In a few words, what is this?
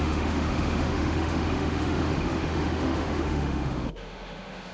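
truck engine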